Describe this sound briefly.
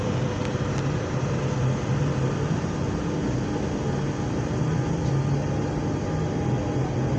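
SNCF Z 20500-series Z2N bilevel electric train standing at the platform, its onboard equipment giving a steady low hum with several held tones.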